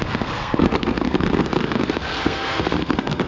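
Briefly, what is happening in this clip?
Large aerial fireworks display bursting without a break: a dense run of bangs and crackles over heavy low booms of the shells.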